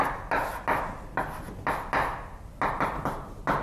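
Chalk writing on a chalkboard: an irregular series of sharp taps and short scratching strokes, about two or three a second.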